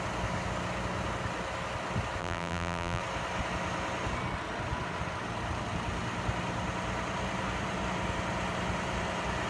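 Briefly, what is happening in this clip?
Heavy diesel engine of a truck-mounted concrete pump running steadily during a concrete pour, its tone shifting slightly a few times.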